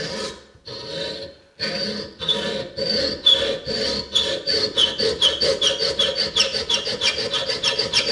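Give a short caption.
A hand tool rasping back and forth in quick, repeated strokes against the rusty cleaver's riveted wooden handle.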